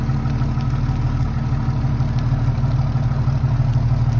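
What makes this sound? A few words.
car engine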